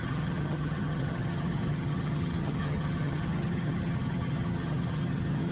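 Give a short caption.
Honda Shadow VT750 V-twin motorcycle engine running steadily at cruising speed on a gravel road.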